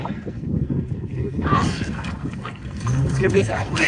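Soft water splashing and lapping from a swimmer stroking through lake water beside a boat's hull, with faint voices.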